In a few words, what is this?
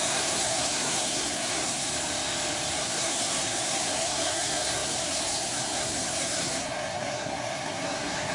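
lathe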